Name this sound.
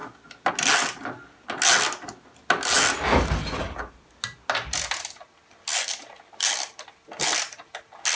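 ratchet wrench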